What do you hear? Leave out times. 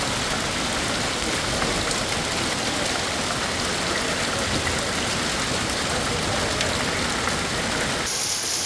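A heavy hailstorm with rain: a dense, steady hiss and patter of hailstones pelting the pavement and parked cars.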